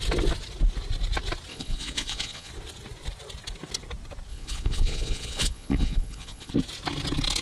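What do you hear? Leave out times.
Scattered light rustling, crinkling and small clicks of a wet wipe being handled and rubbed over a mechanical calculator's greasy mechanism.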